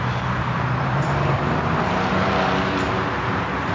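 Motorcycle engine running as it approaches along the street, a low steady engine drone.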